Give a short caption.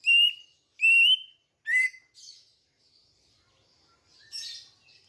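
Male greater green leafbird (cucak ijo) singing in phrases of quick high chips and whistled notes. The phrases include fast runs of five or six repeated sweeping notes, with short pauses between them.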